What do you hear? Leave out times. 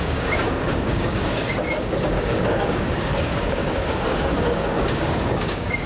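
Freight train of ballast hopper wagons rolling past.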